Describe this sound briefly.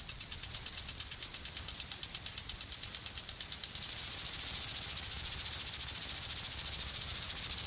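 Large impact sprinkler running: its swinging arm strikes the water jet in a rapid, even ticking over the hiss of the spray.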